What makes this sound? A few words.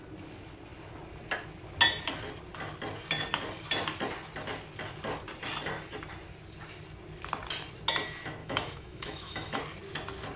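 pots and spoon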